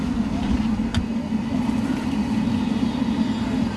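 A steady low mechanical drone, with two sharp clicks about a second apart near the start.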